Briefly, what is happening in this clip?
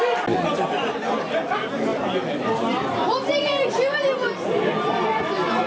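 Indistinct chatter of many voices talking over one another, from spectators at a football match, with no single clear speaker.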